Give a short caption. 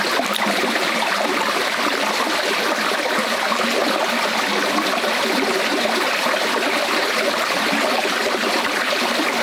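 Shallow, rocky forest stream running steadily, with a constant rush and trickle of water.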